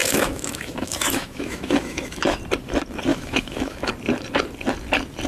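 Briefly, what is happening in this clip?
Close-miked chewing of deep-fried shumai (pork dumplings), with crisp crunching bites.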